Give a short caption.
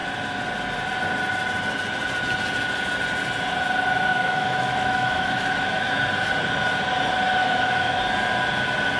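Steady drone of bakery machinery with a high, even whine over it, growing gradually louder.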